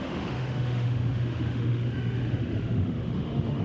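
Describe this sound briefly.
Motorboat running at speed on open water: a steady low engine hum under wind noise on the microphone and the rush of water and spray.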